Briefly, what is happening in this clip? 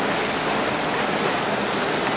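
Steady wind and water noise with a low, even hum from a large container ship's machinery as it passes close by.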